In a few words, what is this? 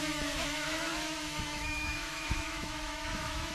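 drone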